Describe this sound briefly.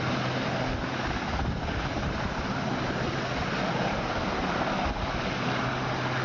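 A helicopter flying at a distance, its rotor sound steady with wind on the microphone.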